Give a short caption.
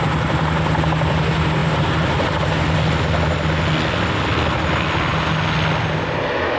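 Two Boeing CH-47 Chinook tandem-rotor helicopters hovering low at close range: heavy, steady rotor noise with a faint high turbine whine.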